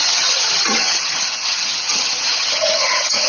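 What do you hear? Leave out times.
Diced vegetables frying and sizzling in oil in a metal karai while being stirred with a metal spatula. The spatula scrapes and knocks against the pan a couple of times.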